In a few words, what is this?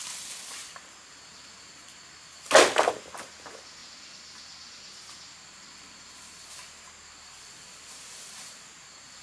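wood knock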